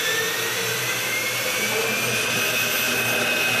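Daniatech ProcessMaster 500L process vessel's high-shear mixer motor running steadily while emulsifying starch into fresh cheese, a whine with a steady hum beneath it. The whine rises slowly in pitch over the first few seconds.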